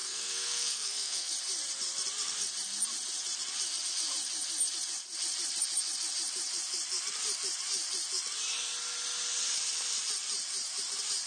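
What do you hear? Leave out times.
Makita angle grinder with a sanding pad running at high speed and sanding a wooden knife handle. It makes a continuous high whine whose lower tone wavers as the pad is pressed on and eased off the wood.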